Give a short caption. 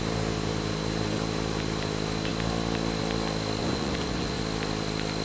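Hummingbird wings humming as several birds hover at a feeder.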